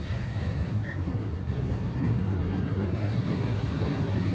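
Freight train of loaded flatcars rolling past, a steady low rumble of steel wheels on the rails.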